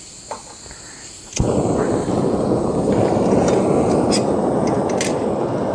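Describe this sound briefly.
Canister gas backpacking stove: gas hissing from the opened valve.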